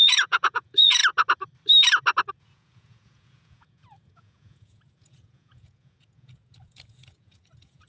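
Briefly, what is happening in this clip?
Grey francolin calling.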